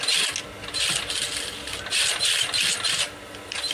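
Scissors cutting through cloth, in several short runs of crisp snipping strokes.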